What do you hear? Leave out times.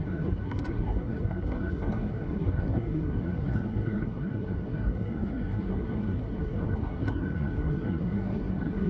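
Jet airliner cabin noise while taxiing after landing: a steady engine and airflow drone with a thin, steady high whine over it.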